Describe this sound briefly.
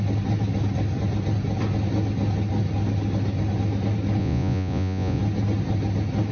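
1966 Chevelle station wagon's big-block Chevy V8 idling loud and steady.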